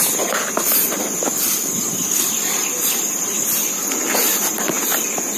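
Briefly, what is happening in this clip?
Insects keep up a steady, shrill pulsing chorus.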